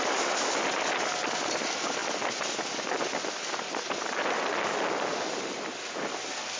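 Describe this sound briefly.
A boat's outboard motor running at a steady speed.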